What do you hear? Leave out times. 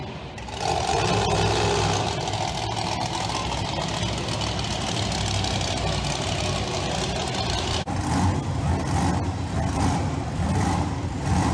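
Monster truck engines running loud in an arena, rising and falling with revs.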